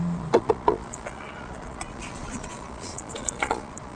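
A few light clicks and taps as a paper-wrapped PVC tube is handled over a spiral-bound book, with a low hum that fades in the first half second.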